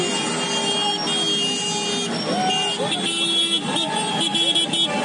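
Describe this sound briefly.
A crowd of motorcycle riders shouting over their running engines.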